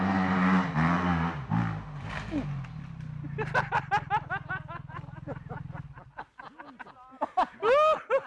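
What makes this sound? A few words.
motorcycle engine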